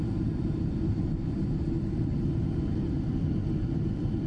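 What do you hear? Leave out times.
Steady jet engine and airflow noise heard inside an airliner's cabin in flight at low altitude: a dense, even low rumble.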